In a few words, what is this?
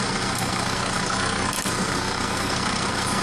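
tractor engine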